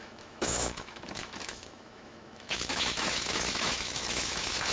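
Nylon tent fabric crinkling and rustling as a black bear tugs at the bottom edge of a screen tent. There is a short sharp rustle about half a second in, then steady crinkling from about halfway.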